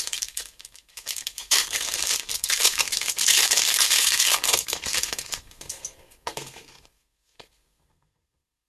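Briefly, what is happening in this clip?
Foil booster-pack wrapper crinkling and tearing as it is ripped open by hand.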